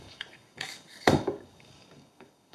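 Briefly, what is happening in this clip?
One-handed trigger bar clamp being set on the edge of a particleboard panel and squeezed tight: a few short plastic-and-wood knocks and clicks.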